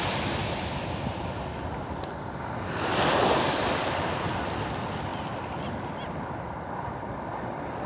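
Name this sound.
ocean waves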